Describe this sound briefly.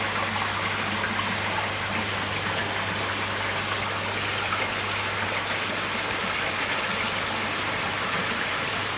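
Water bubbling and trickling steadily in an aerated fish tub, over a steady low hum.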